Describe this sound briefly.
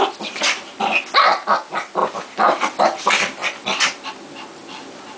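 Two small dogs fighting, growling and barking in rapid short bursts.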